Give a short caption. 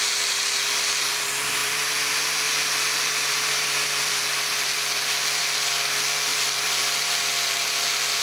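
Angle grinder with a polishing wheel running steadily against an aluminium knife blade, buffing it: a steady motor whine under the hiss of the wheel rubbing the metal.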